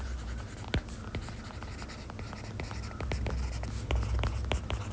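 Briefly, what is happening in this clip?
Stylus tapping and scratching on a tablet screen during handwriting: a faint, irregular scatter of small clicks over a low hum.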